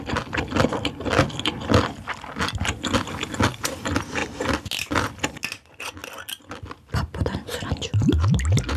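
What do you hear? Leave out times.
Close-miked eating sounds.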